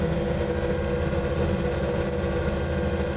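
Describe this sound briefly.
Bobcat 2410 loader's engine running steadily as the machine drives along the road, heard from inside the cab.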